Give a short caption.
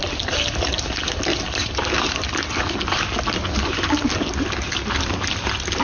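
Several pug puppies lapping and slurping wet gruel from a glass dish: a dense, steady run of small wet smacks and clicks.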